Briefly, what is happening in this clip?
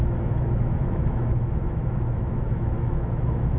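Steady drone of a heavy truck's diesel engine and road noise inside the cab, driving at a constant speed on a highway. A deep rumble dominates throughout.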